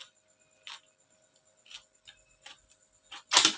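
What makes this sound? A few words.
chewing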